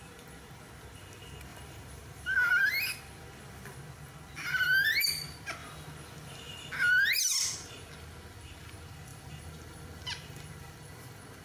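A tiny baby monkey crying out three times, each a high call that rises steeply in pitch, with a short faint cry near the end.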